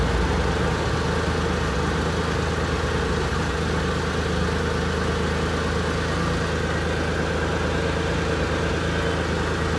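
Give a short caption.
Honda CBR600F (PC25) inline-four engine idling steadily at an even, unchanging speed, heard close up at the engine with its oil filler cap off.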